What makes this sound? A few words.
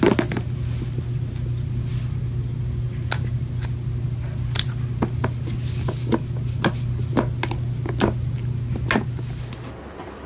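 slime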